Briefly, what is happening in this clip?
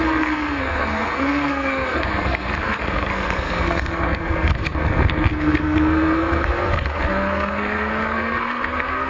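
Kawasaki ZX-6R's inline four-cylinder engine under hard riding on a race track, with wind hiss over the onboard mic.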